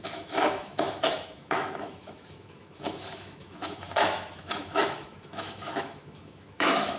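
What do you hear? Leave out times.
Kitchen knife cutting tomatoes on a plastic cutting board: irregular knocks of the blade on the board mixed with short scraping strokes.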